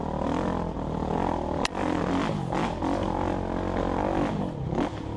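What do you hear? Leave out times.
Dirt bike engine running and revving up and down over a bumpy trail, heard from a camera mounted on the bike, with the bike rattling over rough ground.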